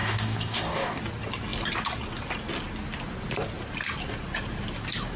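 Close-up biting and chewing of a crispy fried chicken thigh (Jollibee Chickenjoy), the breaded skin crunching in scattered short crackles, the sharpest a little past three seconds in.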